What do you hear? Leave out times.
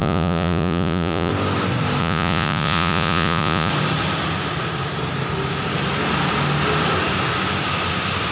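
A motor vehicle's engine running off-camera, its pitch drifting up and down.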